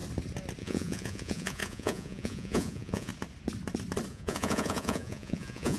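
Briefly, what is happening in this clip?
Reenactment blank gunfire: rapid machine-gun bursts and scattered rifle shots in quick succession, with a low vehicle engine rumble running beneath.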